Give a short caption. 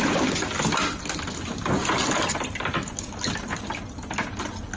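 Tap water pouring into a styrofoam box of water with a live tiger pufferfish in it, the water splashing and sloshing as the fish moves.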